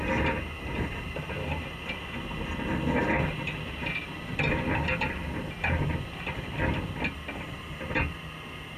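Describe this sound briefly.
Irregular clicking, knocking and rattling on a wire crab pot underwater, heard through a camera's waterproof housing.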